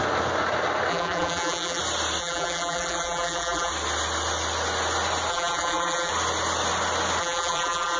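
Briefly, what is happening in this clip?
Engine-driven circular sawmill running, its large head saw blade spinning.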